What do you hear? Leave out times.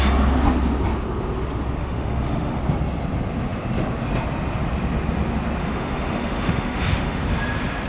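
CrossCountry HST coaches rolling past, their wheels squealing in regular bursts with a high metallic ring.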